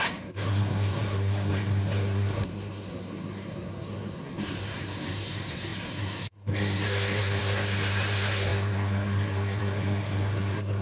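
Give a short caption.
A steady low hum with faint handling noise, stepping louder and quieter at several points.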